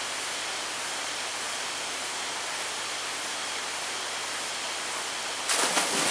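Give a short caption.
Steady rushing noise of flowing water.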